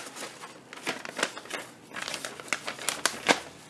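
Paper and a kraft padded mailer crinkling and rustling as a folded sheet is pulled out of the envelope and opened, with irregular crackles throughout.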